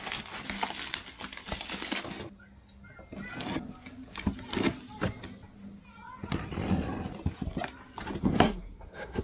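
Plastic bubble wrap crinkling and rustling for about three seconds as it is pulled off a cardboard box, then scattered clicks and scrapes as a pointed tool cuts along the box seam and the cardboard flaps are handled.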